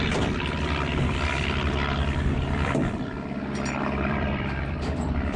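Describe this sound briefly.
Harvard's Pratt & Whitney R-1340 Wasp nine-cylinder radial engine idling on the ground, a steady low-pitched run heard from the open cockpit.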